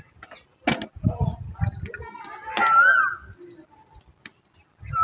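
Light clicks and taps as a roti is pressed and turned by hand on an iron tawa. A short call with a rising-then-falling pitch sounds twice, about two and a half seconds in and near the end.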